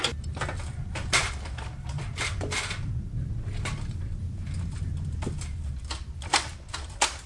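Irregular sharp knocks and clicks of building work as builders handle tools and fittings at a propped steel beam, over a low steady rumble.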